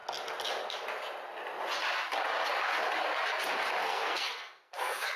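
Skateboard wheels rolling over concrete: a steady rushing noise that builds, holds, and drops away about four seconds in, followed by a few short bursts.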